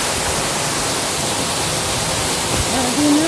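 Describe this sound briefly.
Natural waterfall rushing, a steady, even hiss of falling water.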